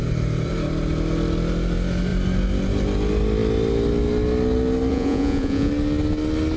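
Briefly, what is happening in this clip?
Honda CBR250RR with an SC-Project aftermarket exhaust, being ridden.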